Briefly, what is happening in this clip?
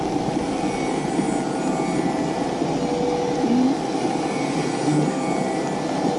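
Steady low rumbling noise with faint humming tones, unchanging throughout.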